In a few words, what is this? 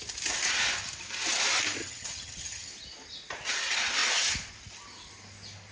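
elephant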